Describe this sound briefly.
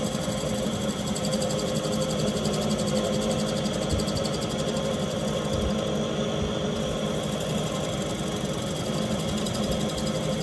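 Wood lathe running steadily while a bowl gouge cuts the spinning Goncalo Alves bowl: an even motor hum with the scraping noise of the cut and shavings coming off the wood.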